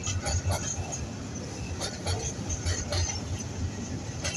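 Freight train's container flat wagons rolling past, a low rumble with repeated sharp knocks from the wheels on the rails.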